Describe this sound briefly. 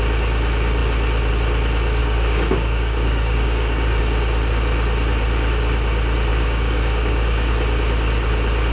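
Compact four-wheel-drive tractor's engine idling steadily just after being started.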